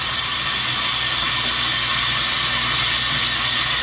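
A steady, even hiss with no clear events in it.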